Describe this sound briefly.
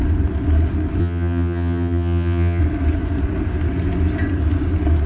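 Steady low rumble of riding along a road, with wind and road noise on the microphone and faint regular ticking.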